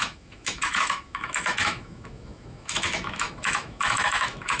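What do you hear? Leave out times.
Typing on a Leobog K21 mechanical keyboard with clicky blue switches.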